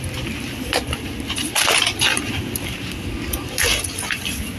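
Footsteps crunching on a trail: a few sharp, separate crunches, roughly one every second or so, over faint background.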